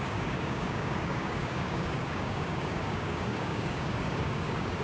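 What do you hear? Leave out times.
Steady rushing of a stream's flowing water.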